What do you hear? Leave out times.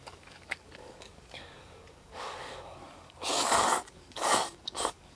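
A person slurping saucy black-bean instant noodles off chopsticks.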